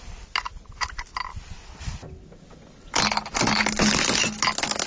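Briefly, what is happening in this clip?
Car tyre rolling slowly over loose gravel and snail shells.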